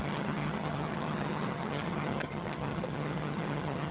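Steady traffic and vehicle noise with a low hum, and a couple of short clicks about two and a half seconds in.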